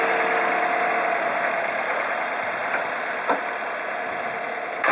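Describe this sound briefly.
Toyota bB's 1.5-litre 3SZ-VE inline-four DOHC engine idling steadily, growing gradually fainter.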